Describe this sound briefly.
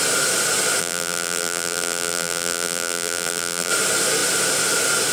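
Electric air pump running steadily as it inflates a row of latex balloons: an even rushing hiss with a thin constant whine and no pops.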